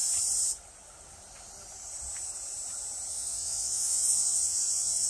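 Insect buzzing: a high, hissing drone that cuts off abruptly less than a second in, then swells up again over a few seconds, holds, and cuts off abruptly near the end.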